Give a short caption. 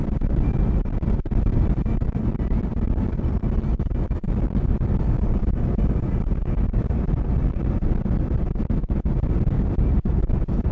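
Loud, steady rumble of a car cruising at highway speed, heard from the dashboard inside the cabin: road and wind noise with no breaks.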